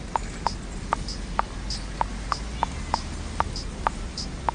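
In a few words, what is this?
clicks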